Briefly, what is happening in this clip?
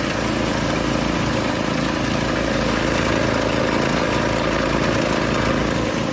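5TG-80 paddy rice thresher running, its small engine and threshing drum making a steady mechanical hum with a dense rushing hiss as rice stalks are fed through.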